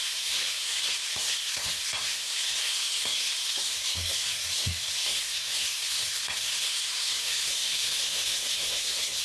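Cold cooked long-grain rice sizzling in oil in a hot electric wok while it is stirred and scraped with a wooden spatula. A steady hiss runs under scattered knocks of the spatula against the pan.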